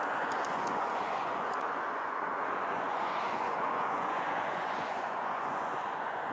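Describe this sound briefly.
Large air tanker aircraft's engines running at high power on the runway.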